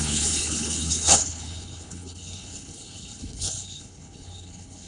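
A heavy vehicle's diesel engine running as it passes close by, loud at first and fading to a low rumble after about a second. There is a short sharp noise as it goes, and another one near four seconds in.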